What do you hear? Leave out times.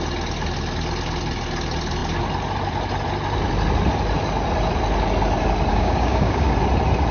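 Rotax 912ULS four-cylinder horizontally opposed aircraft engine of a Van's RV-12 running at idle with the propeller turning, just after being started for the first time.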